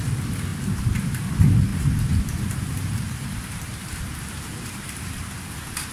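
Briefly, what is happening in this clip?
Thunderstorm: steady rain falling, with several rolling rumbles of thunder that swell and fade.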